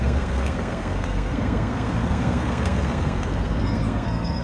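Steady low engine rumble of a driving vehicle, running evenly without revving.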